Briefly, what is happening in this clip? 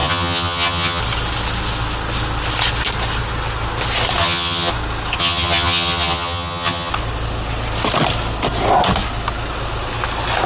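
Scattered clicks and knocks, some in close pairs, from a car's interior fittings being handled, over a steady low hum.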